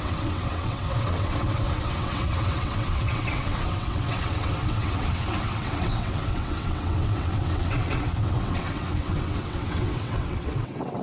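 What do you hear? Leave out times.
'Dachs' wood-chip conveyor running: a steady mechanical hum with a whine from the drive, and wood chips rattling and hissing as they are scraped along.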